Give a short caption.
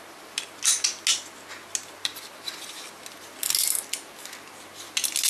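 Lego bricks being handled and pressed together.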